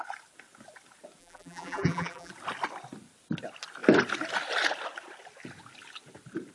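Hooked walleye splashing and thrashing at the surface beside a small boat as it is brought in and lifted aboard, in uneven bursts of water noise. A sharp knock almost four seconds in is the loudest sound.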